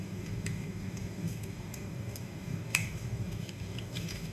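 Scissors snipping into a flattened plastic drinking straw to cut a V shape: faint scattered clicks, with one sharper snip about three seconds in, over a low steady room hum.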